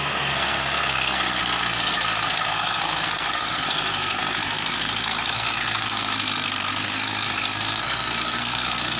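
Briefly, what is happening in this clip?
Mahindra Arjun 555 DI tractor's four-cylinder diesel engine running steadily as it pulls a tined cultivator through the field.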